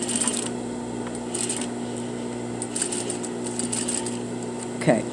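Sewing machine edge-stitching a welt pocket: several short runs of rapid needle clatter over a steady motor hum.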